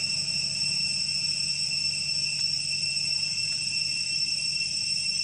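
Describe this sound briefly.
Steady high-pitched insect chorus, a continuous even whine that holds at the same pitch and level throughout.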